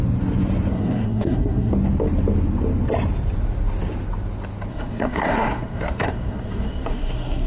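Cardboard smartwatch box handled by hand: scattered light taps and clicks, a sliding scrape of cardboard about four and a half seconds in, then a sharp snap, the loudest sound, as the lid is worked. A steady low hum runs underneath.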